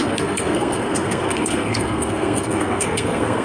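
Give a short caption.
Eating by hand.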